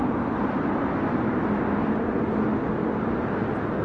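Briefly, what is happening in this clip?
Boeing 777-300ER cabin noise: a steady rushing hum from the GE90 engines and airflow.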